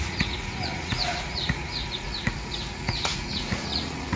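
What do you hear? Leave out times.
Baby chicks peeping.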